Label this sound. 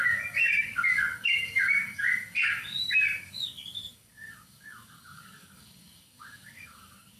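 bird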